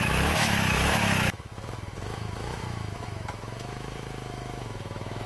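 Small motorcycle engine running close by. About a second in, it drops away to a motorcycle farther off that rides closer and grows steadily louder.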